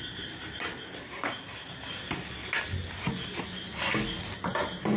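Irregular light clicks and taps of a stirring stick against a small plastic cup as slime is mixed by hand, a few strikes coming close together near the end.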